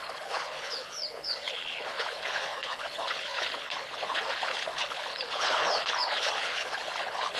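Birds calling with quick falling chirps over the wet sloshing and clicking of elephants working mud in a wallow, with a brief louder splash just before five and a half seconds in.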